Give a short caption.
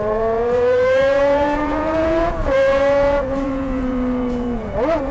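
Small, high-revving motorcycle engine with no silencer, ridden under throttle with a high, Formula-One-like whine.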